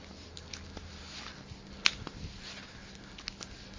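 Footsteps on an asphalt road with scattered small clicks and rustles of walking while filming, one sharper click about two seconds in, over a faint steady low hum.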